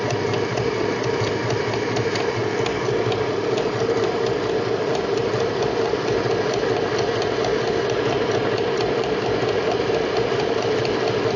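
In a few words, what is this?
sewing machine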